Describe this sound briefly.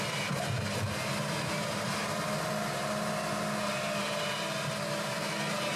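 Hitachi Zaxis compact excavator's diesel engine running steadily under hydraulic load as it digs and lifts soil, with a few short knocks.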